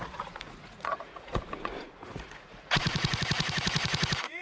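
Brush rustling and crackling, then an airsoft rifle firing one full-auto burst of about a second and a half at roughly fifteen shots a second, ending in a brief falling whine.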